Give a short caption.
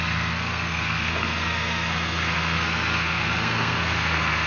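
Farm tractor's engine running as it drives up carrying a front-end loader bucket full of firewood rounds, growing louder as it nears.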